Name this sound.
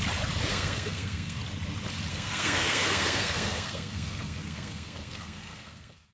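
waves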